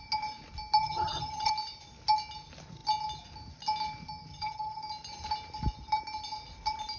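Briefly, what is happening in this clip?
Livestock bells clinking over and over with a ringing tone.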